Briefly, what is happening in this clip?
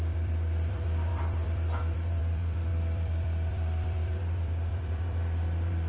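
Skid steer engine running steadily with a deep, constant hum, and a few light knocks early on as it handles a large log round with its wood-splitter attachment.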